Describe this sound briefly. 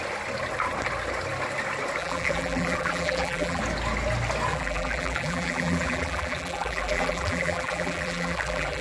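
Water trickling and splashing steadily into a fish tank.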